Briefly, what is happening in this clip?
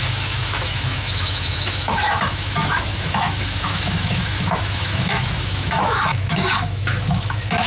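Sliced onion, chopped green chiles and garlic sizzling in oil in a frying pan, with a metal spoon scraping and knocking against the pan as they are stirred.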